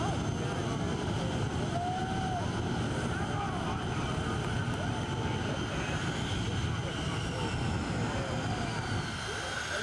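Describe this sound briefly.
Jet dragster turbine engines running loud at the starting line: a high whine over a heavy rush. The whine slides in pitch.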